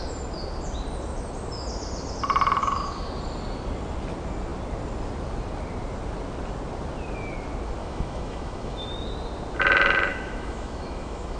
Morasko nature reserve, northerneast part - panned woodpeckers
two woodpekcer sitting very high, rapidly knocking their beaks against the tree trunk by turns.